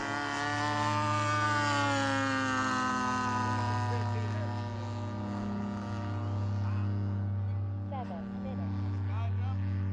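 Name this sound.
airplane engine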